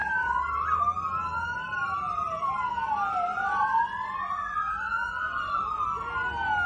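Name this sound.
police siren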